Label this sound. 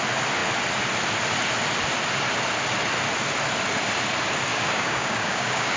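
stream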